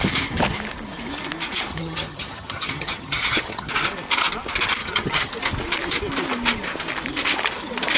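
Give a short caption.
Outdoor ambience of people talking in the background.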